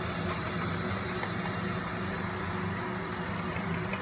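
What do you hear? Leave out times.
Steady low machine hum, with a few faint light ticks over it.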